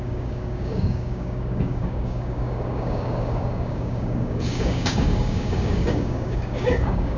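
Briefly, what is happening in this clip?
Tobu 9000 series electric train running: a steady rumble of wheels on track with a low hum underneath.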